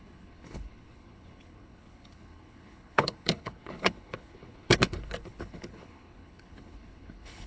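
Plastic clicks and knocks as a cabin air filter is pushed into its housing behind the glove box of a Lexus GX460. A few sharp clicks come about three seconds in, and a louder cluster of knocks a little after five seconds.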